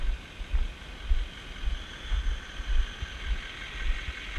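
Footsteps of a person walking across a gravel lot, heard as low thuds about twice a second through a body-worn camera, over steady vehicle noise.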